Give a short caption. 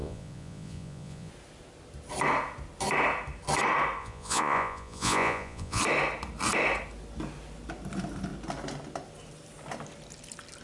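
Sliced ginger being washed by hand in a stainless mesh strainer set in a bowl of water.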